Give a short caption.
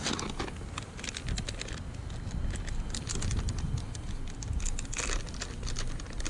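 Plastic bags and cat-food packets rustling and crinkling as they are handled, over a steady low rumble.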